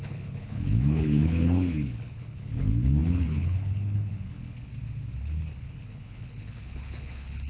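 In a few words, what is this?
car engine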